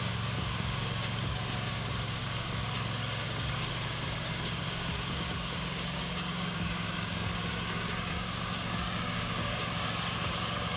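Zero-turn riding lawn mower's engine running steadily under load as it cuts grass, growing slightly fainter as the mower moves away.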